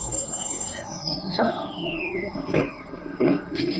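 High-speed dental air-rotor handpiece whining at a steady high pitch, then winding down about a second in, its whine falling smoothly over about a second and a half. A few short knocks follow as the unit is handled.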